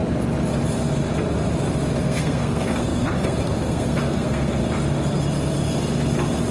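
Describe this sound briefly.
SANY compact hydraulic excavator's diesel engine running steadily as it digs, with its hydraulic tone repeatedly coming and going as the boom and bucket work.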